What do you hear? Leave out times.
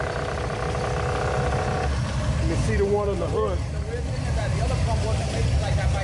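Buick 455 V8 idling steadily. For long stretches a steady higher-pitched hum sits over the low engine sound.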